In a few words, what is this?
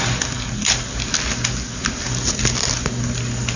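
model train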